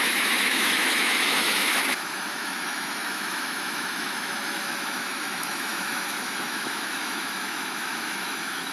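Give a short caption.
Steady rushing roar of a flooded river's standing wave and whitewater.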